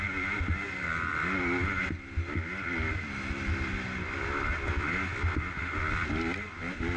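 2010 Honda CRF250R's single-cylinder four-stroke engine revving hard under throttle and falling off again and again as the bike is ridden along a motocross track, heard through a helmet-mounted camera. The throttle is chopped sharply about two seconds in before it pulls again.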